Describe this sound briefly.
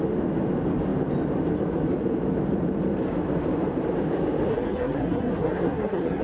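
ČKD Tatra KT8D5R.N2 articulated tram running, heard from inside the passenger compartment: a steady rumble of steel wheels on the rails.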